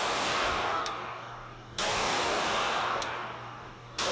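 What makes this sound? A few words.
pistol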